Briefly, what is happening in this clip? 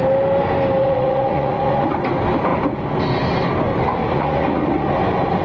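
Caterpillar 329E hydraulic excavator running close by as it swings and digs, its diesel engine working under load with a high steady whine that wavers and fades in and out over it.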